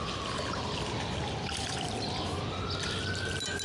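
A distant siren wailing, its pitch slowly sinking and then rising back again. Under it is the splash and trickle of water as a hooked largemouth bass is reeled to the rock and lifted out, with a few faint clicks.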